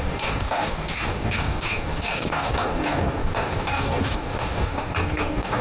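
Steel spatula scraping and clinking against a kadhai while stirring thick masala gravy, in irregular strokes a few times a second.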